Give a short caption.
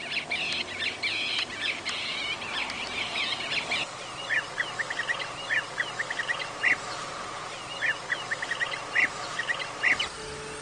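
Several birds chirping and calling, with quick high chirps and trills.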